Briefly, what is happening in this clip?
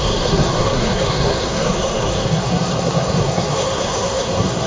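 Scattered knife taps and small clicks of kitchen work at a table.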